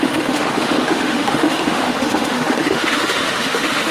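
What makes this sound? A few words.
stream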